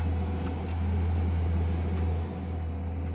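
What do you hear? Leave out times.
Kubota SVL90 compact track loader's diesel engine running under load close by.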